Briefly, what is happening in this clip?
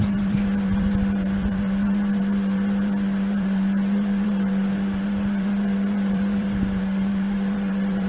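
An electric motor running steadily with a constant hum, with a few faint clicks over it.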